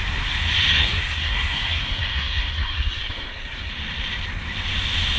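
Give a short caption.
Wind buffeting the microphone.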